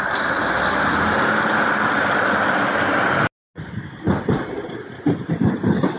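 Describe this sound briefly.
Multiple-unit passenger train running past on a nearby track.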